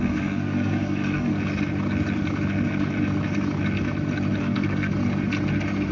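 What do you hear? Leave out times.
Small electric motor of a rotating display turntable running with a steady hum.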